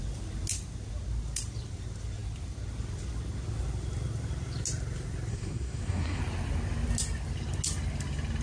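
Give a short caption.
Dry kindling twigs cracking in a cement charcoal stove.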